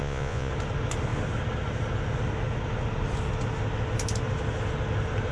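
A heavy diesel truck engine running steadily with a low, even drone, with a couple of faint light clicks over it.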